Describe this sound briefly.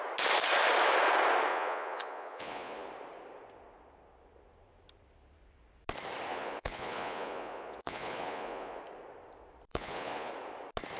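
Arsenal SLR-104FR semi-automatic rifle in 5.45x39mm firing single shots.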